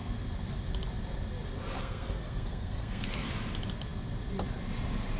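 A handful of faint, scattered clicks of a computer mouse over a low room hiss.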